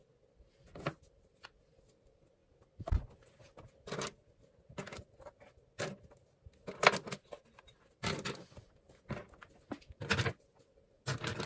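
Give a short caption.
Irregular handling noises: short clicks, knocks and rustles of objects being moved and handled, over a faint steady hum.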